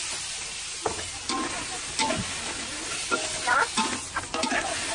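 Food frying in a pan with a steady sizzling hiss, and a utensil stirring it, scraping and clinking against the pan several times.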